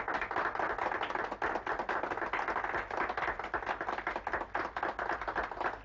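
A group of people clapping their hands, a dense, continuous run of claps.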